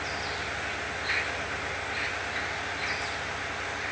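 Outdoor ambience: a steady low hiss and hum with a few short, high bird chirps scattered through it, about four in all.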